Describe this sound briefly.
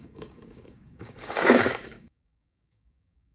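Coins clinking inside a cardboard coin bank, in a few separate short clatters.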